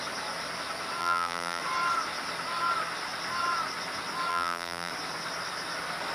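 A bird calls five times in a row, short arched calls evenly spaced, starting about half a second in. Under it runs a steady outdoor background hiss.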